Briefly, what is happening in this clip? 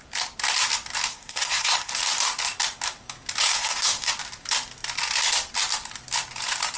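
Plastic DIY Type C 3x3 speedcube clicking as its layers are turned.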